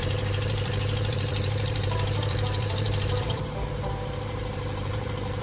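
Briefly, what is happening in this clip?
Engine of a 1966 Case 430 Construction King loader tractor running steadily while the loader bucket is raised.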